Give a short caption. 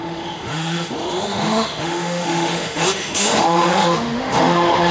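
Several 1/5-scale 4WD RC trucks' small two-stroke petrol engines revving up and down as they race, their pitches overlapping.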